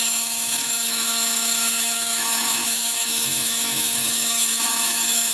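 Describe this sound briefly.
Cordless oscillating multi-tool running with a steady buzz as its blade cuts into a rusted steel pipe fitting on a convector radiator.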